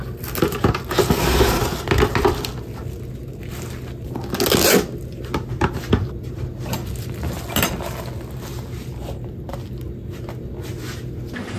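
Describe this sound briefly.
Kitchen preparation sounds with glass mixing bowls: scattered knocks and clinks of glass on glass and on the counter, some ringing briefly, with water sloshing in a bowl.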